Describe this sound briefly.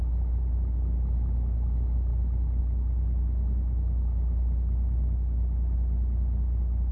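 Inland cargo ship's diesel engine running steadily under way, a constant low drone.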